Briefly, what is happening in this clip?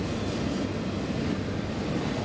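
A freight train of autorack cars rolling steadily past: a continuous rumble of steel wheels on the rails, with clicking as the wheels cross rail joints.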